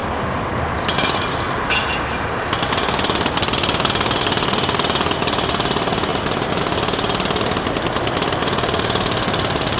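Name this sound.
jet airliner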